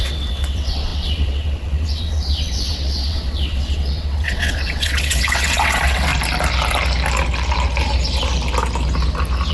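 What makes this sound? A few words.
pouring water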